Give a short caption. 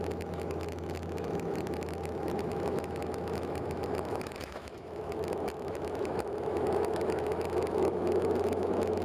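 Cabin drone of a Bombardier Dash 8-Q400's Pratt & Whitney PW150A turboprops and propellers on final approach: a steady hum with a held high tone.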